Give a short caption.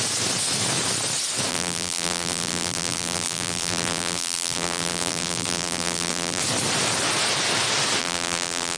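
20-bar steam car washer blowing dry steam from its hand lance onto a car's wheel and door panel.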